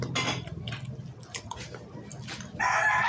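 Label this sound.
rooster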